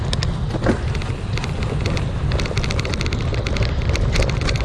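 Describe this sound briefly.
Wind rushing over the camera microphone as a mountain bike rides a dirt trail, with tyre noise and frequent clicks and rattles from the bike over rough ground.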